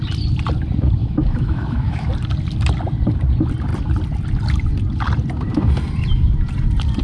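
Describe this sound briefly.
Small wooden boat on the river: a steady low rumble of water and wind, with scattered light clicks and knocks in the boat as fishing line is handled.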